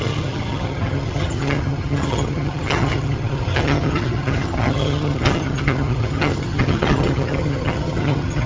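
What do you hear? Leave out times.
Sumitomo SH120-A3 crawler excavator's diesel engine running steadily as the machine travels.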